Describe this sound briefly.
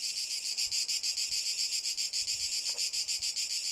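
A steady, unbroken chorus of cicadas, a dense rapid buzzing that holds at one level throughout.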